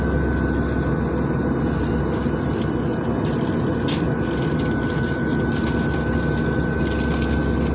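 Airliner cabin noise in flight: the steady rush of jet engines and airflow, with a thin, constant whine over it.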